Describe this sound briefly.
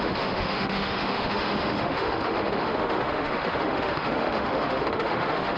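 Wind buffeting a camera mounted on the outside of a moving car, with road and tyre roar.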